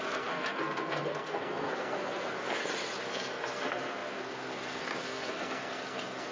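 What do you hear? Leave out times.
Hitachi 210 hydraulic excavator's diesel engine running steadily as the machine swings back and digs its bucket into demolition rubble, with a few sharp knocks.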